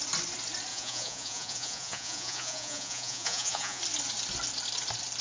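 Chopped onion sizzling in meat drippings in a skillet, with a metal utensil scraping and clicking against the pan.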